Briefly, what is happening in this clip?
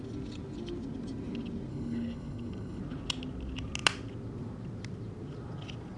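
Small plastic clicks and taps as injection-moulded model kit engine parts are handled and fitted together.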